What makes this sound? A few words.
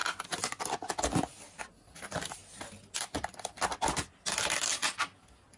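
packaging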